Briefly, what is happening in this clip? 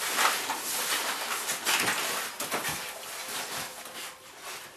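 A dog rummaging in a gift box, rustling, crinkling and tearing crumpled brown packing paper in an irregular, continuous stream of crackles.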